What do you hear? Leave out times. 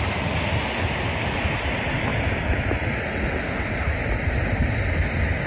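Snowstorm wind rushing steadily, with gusts buffeting the microphone in a low, uneven rumble.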